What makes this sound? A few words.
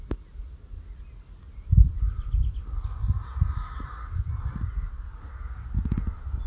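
wind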